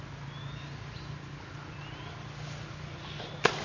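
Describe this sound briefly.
Monkeys swimming in a muddy pond: water sloshing.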